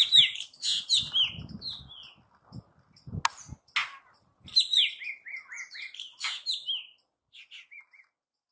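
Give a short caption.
Small birds chirping and calling in repeated phrases: quick chirps sliding down in pitch and short buzzy trills, with brief pauses between bursts.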